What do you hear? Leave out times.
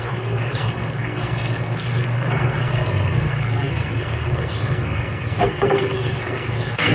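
Kitchenware clinking a few times over a steady low hum.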